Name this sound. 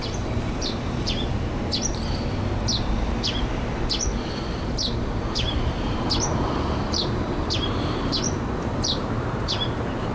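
chirp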